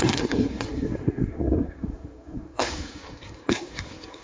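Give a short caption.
A Dominator 'Essential Firework' 500-gram, 40-shot fireworks cake firing.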